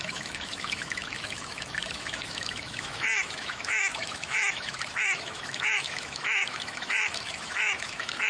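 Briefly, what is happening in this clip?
Mallard duck quacking in runs of short, evenly spaced quacks.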